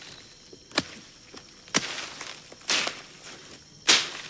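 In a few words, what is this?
hoe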